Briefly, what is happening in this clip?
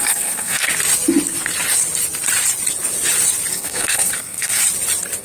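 Small snails in their shells being rubbed and squeezed by hand together with leafy greens in a plastic colander.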